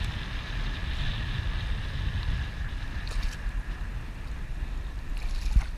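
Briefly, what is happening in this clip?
Wind rumbling steadily on the microphone, with water splashing and sloshing as a small hooked striped bass thrashes at the surface and is drawn in on the fly line.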